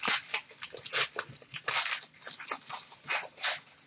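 Foil wrapper of a hockey card pack crinkling as it is torn open, with cards being handled: an irregular run of short rustles and crackles that stops shortly before the end.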